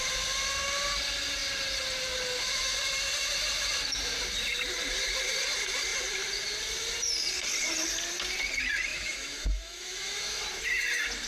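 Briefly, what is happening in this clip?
Electric go-kart motor whining, its pitch rising and falling as the kart speeds up and slows through the corners, with tyres squealing on the smooth concrete track.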